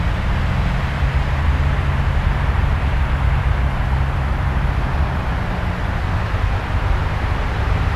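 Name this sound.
ambient noise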